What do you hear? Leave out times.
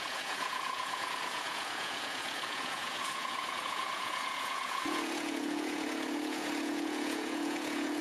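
Steady machinery noise from a concrete slab pour.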